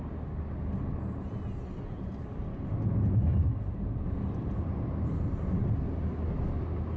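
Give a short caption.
Steady road and engine noise inside a car moving at highway speed: a low engine drone over tyre rumble.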